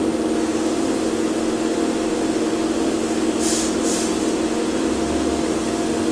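Steady mechanical hum at a constant level, with two brief high hissing swishes about three and a half seconds in.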